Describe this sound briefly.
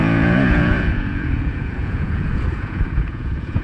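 Honda dirt bike engine under way on a dirt trail, its pitch rising and falling over and over as the throttle is opened and rolled off.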